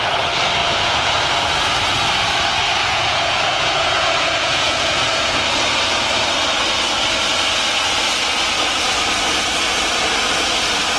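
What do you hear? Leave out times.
Jet engines of a Boeing 777-200ER running as the airliner rolls out on a wet runway after touchdown: a steady, loud rush of engine noise.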